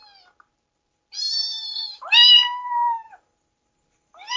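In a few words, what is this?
kitten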